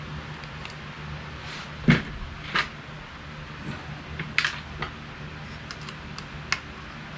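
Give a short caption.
Small metal clicks and taps, scattered and irregular, as bolts are handled and threaded in to mount a bicycle disc-brake caliper adapter.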